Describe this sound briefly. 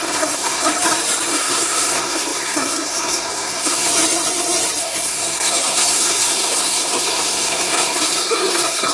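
Bandsaw running and cutting a curve through a thick wooden panel: a steady whine from the saw with the hiss of the blade in the wood, unbroken throughout.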